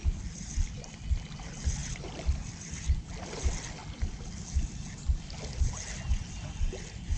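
Spinning reel being cranked steadily to retrieve a lure, with a regular soft knock about twice a second and a light hiss with each turn.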